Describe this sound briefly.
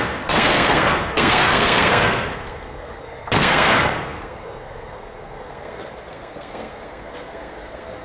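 Rifle and pistol fire from several shooters on an indoor range.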